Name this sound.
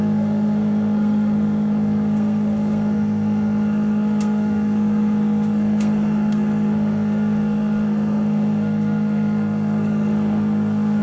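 jet engine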